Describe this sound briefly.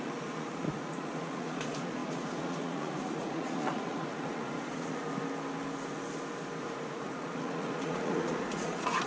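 Steady room hum under scattered short clicks and knocks of plastic and wire cage parts being handled during cage cleaning.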